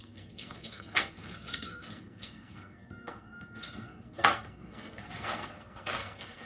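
A scattered series of light clicks and taps with soft rubbing between them, a stylus working on a tablet screen; the two sharpest taps come about half a second in and midway through.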